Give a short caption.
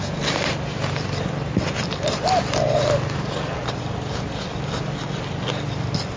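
Hand trowel and gloved hand scraping and digging through loose garden soil around sweet potato roots.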